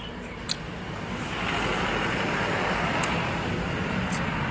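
A motor vehicle passing on a nearby road: a steady rushing noise with a low engine hum swells about one and a half seconds in and eases off near the end. A few light chewing clicks come at the start.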